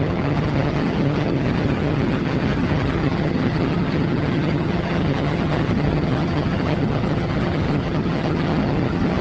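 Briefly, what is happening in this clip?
Heavy wind noise on the microphone of a camera mounted on a moving BMW R1200GS Adventure motorcycle: a loud, steady rush that covers the sound of the bike.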